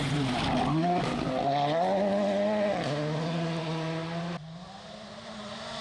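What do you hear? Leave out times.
Rally car engines at high revs on gravel stages, the pitch climbing and dropping again and again as the gears change.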